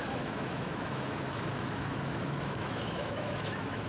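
Steady low hum of distant road traffic, with a couple of faint ticks.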